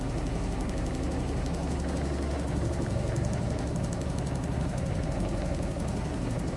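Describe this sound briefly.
A motorboat's engine running steadily at a constant speed, an even drone with a fast, regular beat that never rises or falls.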